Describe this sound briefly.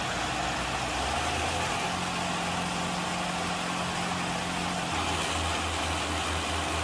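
Tractor diesel engine running steadily.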